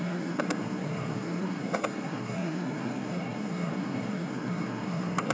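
Computer mouse clicking: three quick double clicks spread over the few seconds, over a steady hiss and low hum of room tone.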